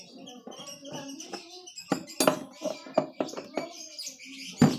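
Clicks and knocks of a steel T-handle wrench and bolts being worked in a scooter's plastic under-seat storage compartment, sharpest about two seconds in and again near the end. Birds chirp in the background.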